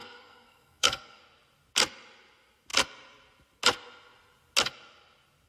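Even ticking, about one sharp tick a second, each tick ringing briefly, like a clock.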